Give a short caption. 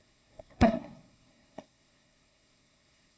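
Three very loud 12-gauge shotgun blasts, heard from a camera mounted on the barrel.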